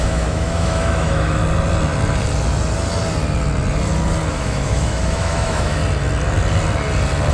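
Small gasoline engines of a lawn mower and string trimmer running on the shore, a steady engine drone whose pitch wavers slowly up and down as the throttle changes.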